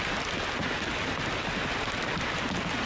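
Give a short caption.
Hail falling: a steady hiss of small stones landing.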